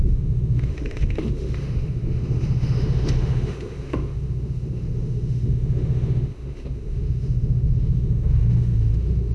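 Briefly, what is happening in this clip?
Fishing boat's engine running with a steady low hum, under wind rumbling on the microphone.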